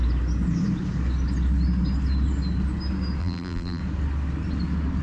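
Steady low outdoor rumble with small birds chirping in short, repeated calls over it; the rumble eases briefly about three and a half seconds in.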